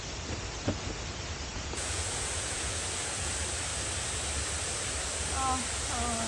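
Steady hiss of heavy rain falling, with a light knock about a second in.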